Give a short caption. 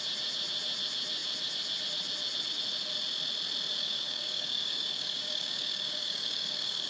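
Steady, high-pitched chorus of insects, with fast even pulsing.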